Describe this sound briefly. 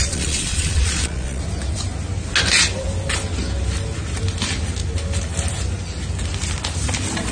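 Hands pulling apart the root ball of a thuja (morpankhi) plant: roots and soil tearing and crumbling.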